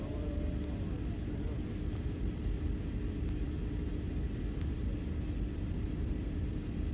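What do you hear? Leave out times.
Aircraft engine noise heard from inside the cabin in flight.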